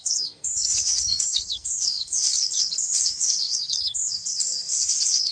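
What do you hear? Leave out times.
A colony of white-eyes (pleci) chirping rapidly and continuously, a dense, noisy chatter of many high twittering calls.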